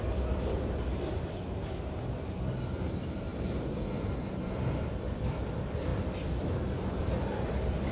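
Autorack freight cars rolling past close by: the steady low rumble of steel wheels on the rails, with a few faint knocks.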